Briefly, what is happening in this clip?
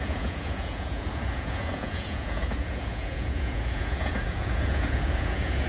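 Freight train of auto rack cars rolling steadily past, a continuous deep rumble of steel wheels on rail with clattering over the joints.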